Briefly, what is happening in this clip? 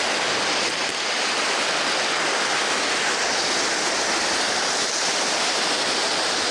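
Black Sea surf breaking on a sand and shell beach after a storm.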